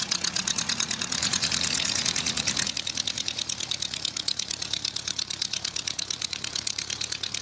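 Midget Mustang light aircraft's piston engine running at low taxi power, a fast, even stream of firing pulses. It is quieter from about two and a half seconds in.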